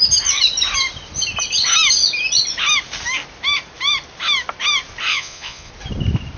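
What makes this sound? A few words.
bird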